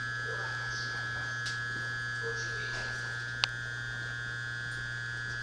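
Interior of an E217-series commuter train car standing still: the onboard electrical equipment gives a steady hum and a steady high tone, with no running noise. A single sharp click comes about three and a half seconds in.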